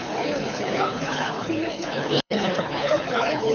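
Indistinct chatter of many overlapping voices in a busy restaurant dining room, cut off for an instant about two-thirds of the way through.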